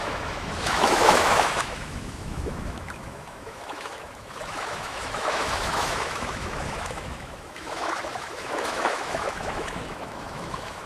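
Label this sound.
water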